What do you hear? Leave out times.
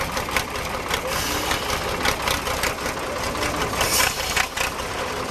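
Diesel engine of an off-road trial truck running at low speed as the truck crawls through deep mud and ruts, a steady rattling clatter.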